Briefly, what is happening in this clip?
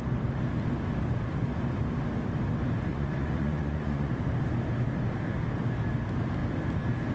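Interior running noise of a JR Central N700A Shinkansen heard from inside the passenger cabin: a steady, even rumble with a faint high whine held at one pitch.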